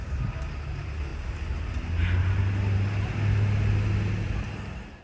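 A car driving past, its low rumble swelling about halfway through and easing off near the end.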